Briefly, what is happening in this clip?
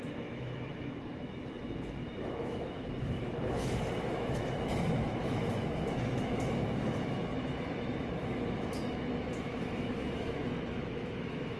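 Seoul Subway Line 9 train running through a tunnel, heard from inside the passenger car: a steady rumble of wheels on rail with a running whine and a few light clicks.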